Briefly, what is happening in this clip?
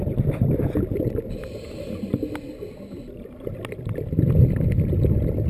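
Scuba diver breathing through a regulator, heard underwater.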